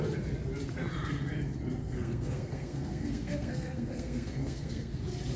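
Indistinct chatter of several people over a steady low rumble of airport machinery.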